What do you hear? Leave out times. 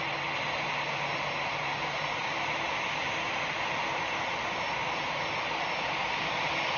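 Twin jet engines of an Airbus A319 running at taxi idle as it rolls in toward the gate: a steady rush with a high whine.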